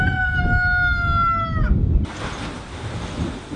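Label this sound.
rooster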